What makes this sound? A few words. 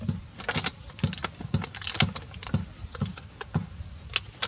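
tapping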